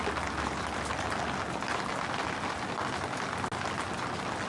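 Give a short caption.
Steady hiss of light rain, with a few sharp clicks or taps scattered through it.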